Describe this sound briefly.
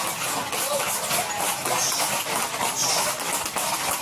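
Hooves of many horses clattering on a paved street in a dense, uneven patter, with voices in the background.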